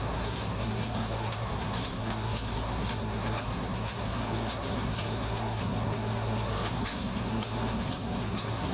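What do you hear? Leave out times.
Fishing boat's engine running steadily, with a constant crackling hiss over it.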